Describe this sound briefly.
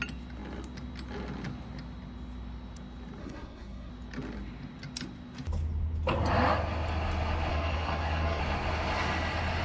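Metal lathe threading a steel bolt: light clicks and knocks over a low motor hum.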